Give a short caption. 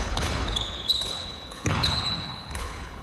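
Badminton rally: several sharp racket strikes on the shuttlecock, with court shoes squeaking repeatedly on the floor between them.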